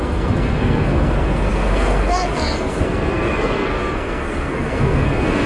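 City street noise picked up by a handheld phone: a steady rumble of traffic and general hubbub, heaviest in the low range, with faint voices in the mix.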